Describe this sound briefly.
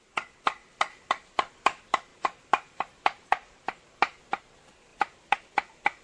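Large knife chopping raw chicken into keema mince on a wooden board.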